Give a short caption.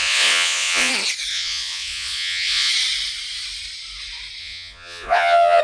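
A sound poet's voice.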